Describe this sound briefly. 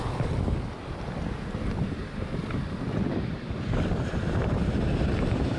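Wind buffeting the microphone over surf breaking and washing across a rocky shore, a continuous rough rushing noise that swells and eases.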